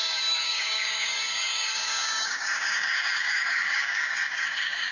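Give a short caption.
ESU LokSound decoder in an N-scale Atlas ALCO C-628 diesel model sounding its horn through a tiny speaker.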